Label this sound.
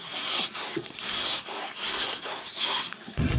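hook file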